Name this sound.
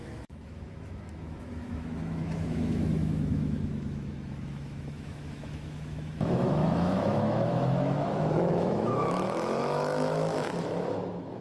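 car engine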